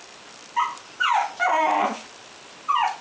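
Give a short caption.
A Shih Tzu puppy barking in short, high barks that come in bursts, two of them drawn out and sliding down in pitch.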